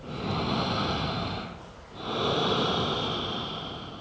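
A woman's slow, audible breathing: two long breaths, the first about a second and a half, the second about two seconds and fading away at its end.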